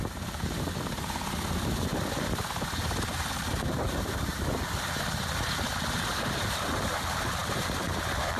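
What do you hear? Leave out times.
Bristow AgustaWestland AW189 search-and-rescue helicopter lifting off and climbing away overhead, its main rotor beating rapidly over the turbine engines' running sound.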